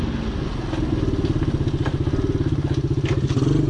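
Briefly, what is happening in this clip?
A KXD Pro Lemon S 125 cc ATV's single-cylinder four-stroke engine, heard from on board while riding. Its pitch rises and falls with the throttle.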